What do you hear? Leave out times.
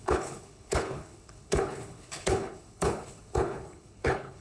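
Butcher's blade chopping through meat and bone on a wooden chopping block.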